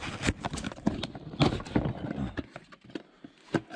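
A cardboard box of new brake parts being handled and opened by hand: a quick, irregular run of knocks, clicks and rustles of cardboard and parts, going quieter about three seconds in, with one last click near the end.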